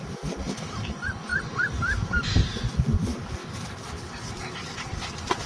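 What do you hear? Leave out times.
Kelpie puppies whimpering.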